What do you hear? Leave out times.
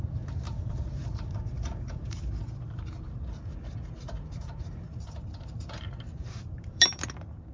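Metal clicks, clinks and scrapes of a socket wrench and lug nuts as the lug nuts are undone from a steel front wheel.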